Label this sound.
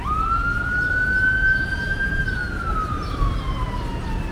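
siren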